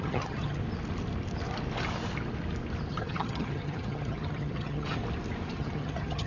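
Small boat's motor running at idle with a steady low hum, with a few faint clicks and knocks.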